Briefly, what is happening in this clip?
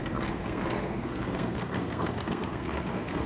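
Handheld butane torch burning with a steady hiss, played over wet poured acrylic paint to pop air bubbles.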